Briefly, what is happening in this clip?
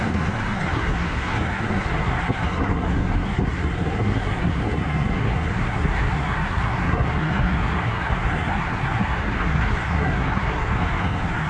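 Steady wind rush over the microphone of a camera riding on a racing bicycle at race speed, a constant low buffeting with no breaks.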